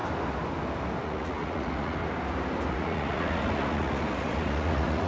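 Steady outdoor background rumble picked up by a camcorder's microphone, low and even with no clear single source, and a faint click a little after four and a half seconds in.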